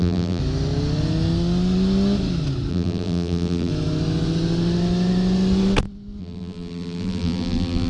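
Sport motorcycle engine accelerating under load. Its pitch climbs steadily, drops briefly for an upshift about two seconds in, then climbs again. About five and a half seconds in there is a sharp click and the sound falls away abruptly, then the engine carries on at a slowly rising pitch.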